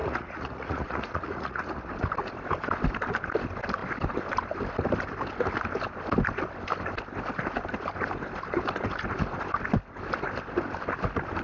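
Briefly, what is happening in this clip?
Kayak being paddled.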